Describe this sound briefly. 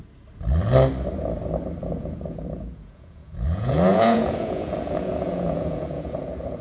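BMW G80 M3's twin-turbo inline-six free-revving at a standstill.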